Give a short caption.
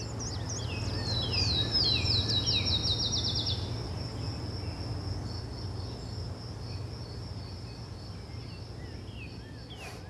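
Outdoor nature ambience that fades up and back down: a steady high insect trill.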